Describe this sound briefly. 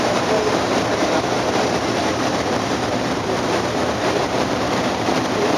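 Sakurajima car ferry under way, heard from its stern deck: a steady, unbroken noise of the ship's engines and the wake churning behind it.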